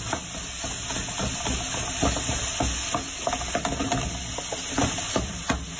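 Crumbled Tuscan pork sausage meat frying in a metal pot with a steady sizzle, while a wooden spoon breaks it up and stirs it, knocking against the pot many times.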